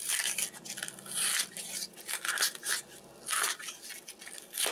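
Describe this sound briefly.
Hands working a pink silicone rubber mould on a workbench.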